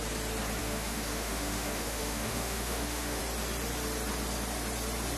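Waterfall cascading over rock ledges into a pool: a steady, even rush of falling water.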